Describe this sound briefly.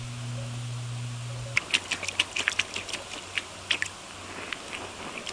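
Fine gravel crunching underfoot as shoes shift on it: a quick, irregular run of small crunches.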